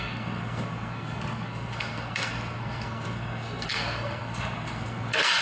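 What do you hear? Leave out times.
Scattered metallic clanks and clinks of hand tools and parts against a Harley-Davidson Sportster as it is taken apart: about six sharp knocks, some ringing briefly.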